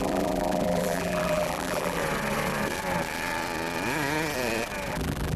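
Kawasaki KX 60 motocross bike's small two-stroke single-cylinder engine revving up and down, its pitch repeatedly dropping and climbing again. About five seconds in it gives way abruptly to wind buffeting the microphone.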